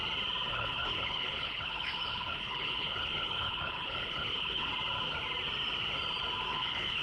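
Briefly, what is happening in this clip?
A dense, steady chorus of many chirping animal calls.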